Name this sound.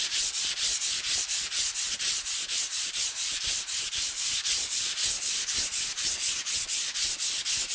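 sanding block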